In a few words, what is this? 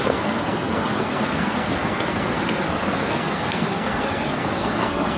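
river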